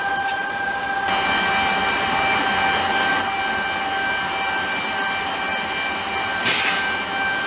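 Jet turbine engine running steadily: a whine of several constant high tones over a hiss. A brief burst of sharper hiss comes about six and a half seconds in.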